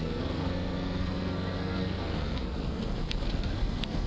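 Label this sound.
gyroplane engine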